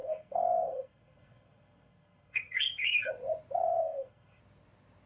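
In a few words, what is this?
spotted dove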